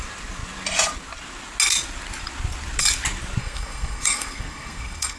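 Two metal spoons tossing a salad of sliced radish, tomato and dried anchovies in a bowl, clinking against each other and the bowl about five times, the loudest clink about three seconds in. The sound cuts off just before the end.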